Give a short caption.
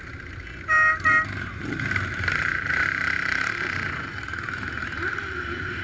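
Motorcycle horns honking in repeated short blasts, several times in quick pairs or triplets, over the steady running of motorcycle engines and road noise from a moving bike.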